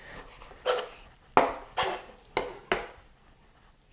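Kitchen knife trimming raw chicken on a plastic cutting board: about five sharp knocks of the blade meeting the board, less than a second apart.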